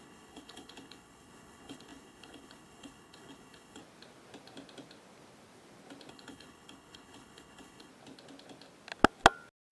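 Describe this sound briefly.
A momentary push-button switch on a homemade LED telegraph, tapped again and again by thumb. Each press and release gives a soft click, in an irregular rhythm.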